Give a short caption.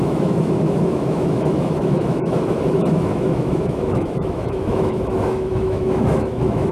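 Osaka Metro 66 series subway car running through a tunnel, heard from inside the car: a steady rumble of wheels on rail with a steady hum over it.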